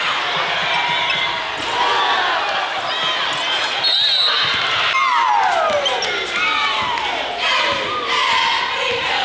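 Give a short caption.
A basketball being dribbled on a hardwood gym court under a continuous hum of many spectators' voices, echoing in a large hall.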